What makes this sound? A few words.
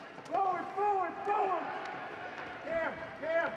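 hockey crowd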